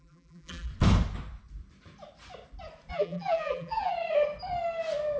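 A thump about half a second in, then a Labrador retriever puppy whining: a run of about eight short cries, each falling in pitch, the later ones drawn out longer.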